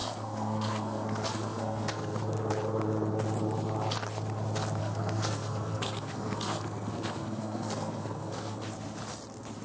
20220215.walking.under.01
Noise of footsteps along a dirt road, with helicopter overheading. Matched Stereo Pair (Clippy XLR, by FEL Communications Ltd) into Sound Devices Mixpre-3
aircraft, army, engine, field-recording, footsteps, gravel, helicopter, military, walking, war